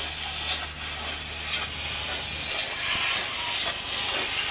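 Bigjigs wooden toy train cars rolling along wooden track: a steady rushing hiss with faint clicks. A low hum underneath stops a little past halfway.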